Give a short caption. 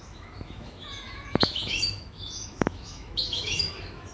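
European goldfinch singing in its cage.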